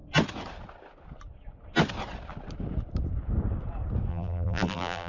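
Three loud shotgun shots, the second about a second and a half after the first and the third nearly three seconds later, each with a short echo trailing off.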